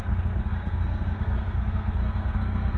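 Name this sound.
car engine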